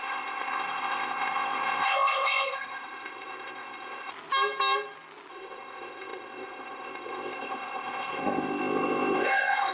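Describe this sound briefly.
Sri Lanka Railways Class S14A diesel multiple unit sounding its horn in a string of blasts.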